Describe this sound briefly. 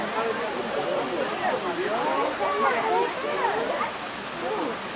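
Overlapping chatter of several people talking at once, no single voice standing out, over a steady background hiss.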